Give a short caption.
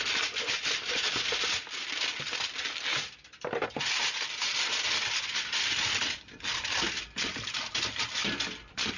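Aluminium foil crinkling and crackling as it is spread and pressed by hand over a perforated metal pizza pan.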